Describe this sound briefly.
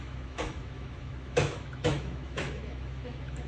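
Sharp clicks, six of them at uneven intervals, as a metal nail pick works and catches at the edge of a big toenail, over a steady low hum.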